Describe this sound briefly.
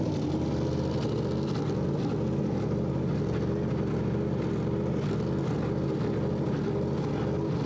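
Sauber Mercedes C9's turbocharged 5.0-litre M119 V8 idling steadily.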